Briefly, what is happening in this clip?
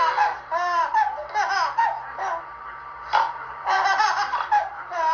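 A young child laughing in high-pitched, repeated bursts, mixed with silly vocal noises.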